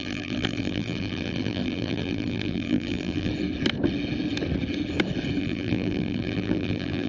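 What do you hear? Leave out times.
Riding noise of a mountain bike on a dirt singletrack picked up by a bike- or rider-mounted action camera: steady rumble and rattle with wind on the microphone, broken by a few sharp knocks from bumps.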